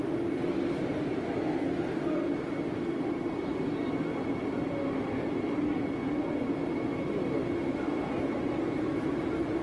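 Vande Bharat Express electric trainset standing at the platform, giving a steady low hum with a thin, constant high tone over it.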